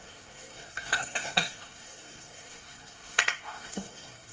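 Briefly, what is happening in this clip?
Red chillies and other ingredients dropped by hand into an empty aluminium cooking pot, making light clinks and taps on the metal that ring briefly.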